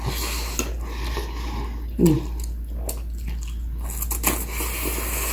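Close-miked mouth sounds of eating baked chili cheese spaghetti: noodle strands sucked in and chewed, with small wet smacks and clicks. A brief hum of the voice comes about two seconds in, over a steady low hum.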